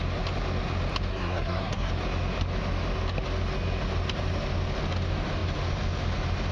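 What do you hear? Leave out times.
Heavy diesel engines of a concrete pump truck and a ready-mix mixer truck running steadily while concrete is pumped.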